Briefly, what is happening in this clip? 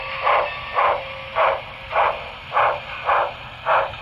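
Sound-equipped model of the Union Pacific 844 4-8-4 steam locomotive playing its steam sounds through a small onboard speaker.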